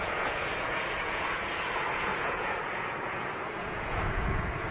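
A model jet's small turbine engine runs at low power as the jet rolls down the runway after touching down, making a steady rushing hiss. A low rumble swells briefly near the end.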